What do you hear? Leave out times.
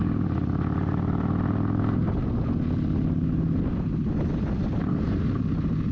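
Harley-Davidson Street Rod 750's V-twin running through a Vance & Hines aftermarket exhaust while riding, heard from the rider's seat.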